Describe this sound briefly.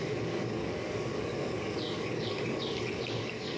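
Steady rushing background noise.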